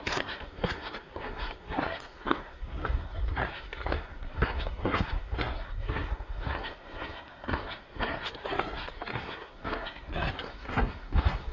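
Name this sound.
footsteps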